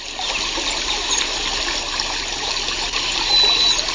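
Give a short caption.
A stream's water trickling and running steadily, with a few faint high chirps over it.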